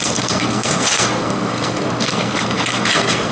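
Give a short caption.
Foil-lined Taster's Choice instant coffee packet crinkling and being torn open.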